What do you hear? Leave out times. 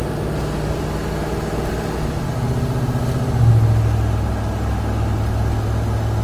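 Car engine and road noise heard from inside the cabin while driving: a steady low hum whose pitch shifts a few times.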